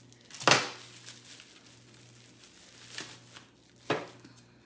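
Plastic packaging wrap crinkling and tearing as a package is cut and pulled open with scissors: a loud rustle about half a second in, then two shorter ones near the end.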